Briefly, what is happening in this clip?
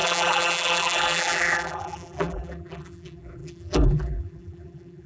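Toni & Guy hot-air volumising brush blowing hot air with a steady rushing noise and a high motor whine.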